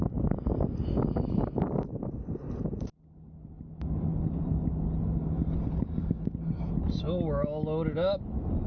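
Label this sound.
pickup truck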